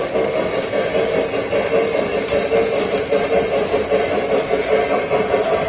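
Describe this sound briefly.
O-gauge model train passenger cars rolling on three-rail track: a steady whirring rumble of the wheels with light, scattered clicks.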